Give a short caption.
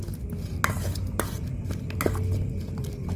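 Kitchen prep: a knife cutting tomato on a wooden board.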